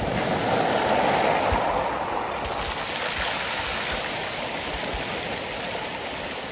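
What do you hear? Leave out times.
Surf breaking and washing over a pebble beach, mixed with a shallow stream rippling across the stones.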